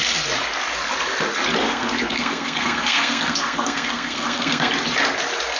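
Water running steadily into a bathtub from the tap or shower, with a few brief sharper sounds near the end.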